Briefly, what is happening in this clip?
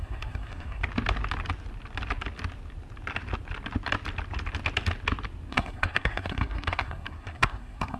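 Typing on a computer keyboard.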